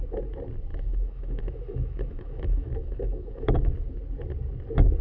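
Wind buffeting the microphone over choppy water lapping against a boat's hull, with scattered small knocks. Two sharper knocks come about three and a half and four and a half seconds in, the second the loudest.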